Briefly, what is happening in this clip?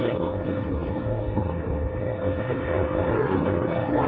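BAe Hawk jet trainer's turbofan engine sounding continuously as the jet flies past, with a sweeping whoosh that swells and fades several times as it passes.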